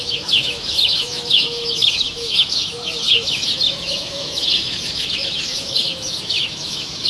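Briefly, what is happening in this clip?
Countryside ambience: a dense, continuous chorus of high, rapid chirping from many small birds.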